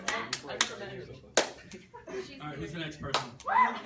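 Scattered hand claps from a small audience, thinning to a few lone claps, with one sharp clap about one and a half seconds in, over low voices.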